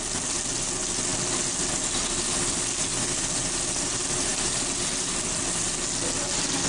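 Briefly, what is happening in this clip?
Two veal chops sizzling steadily in an oiled cast iron grill pan over a gas burner on high, searing their first side.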